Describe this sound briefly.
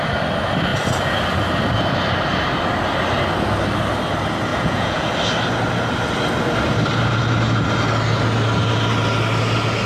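Boeing 777-200ER's twin jet engines running at low power while it taxis, a steady distant jet noise.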